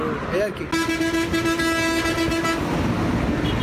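A vehicle horn sounds one steady blast of about two seconds over continuous road-traffic rumble.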